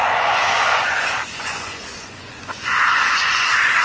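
Water from a garden hose spray nozzle hissing as it blasts onto a plastic battery tray. The spray eases off about halfway through and then comes back on full.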